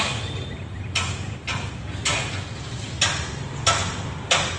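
Sharp metallic clacks, partly in pairs, roughly one every half second to a second, from the wheels of a slow-moving train of ballast hopper wagons crossing rail joints, over a faint low hum.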